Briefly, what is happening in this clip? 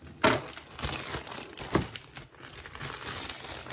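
Mailing package being opened by hand: wrapping crinkling and tearing.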